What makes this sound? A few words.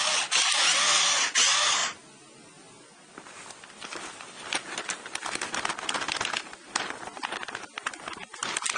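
pepper mill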